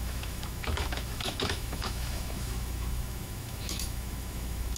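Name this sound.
computer keyboard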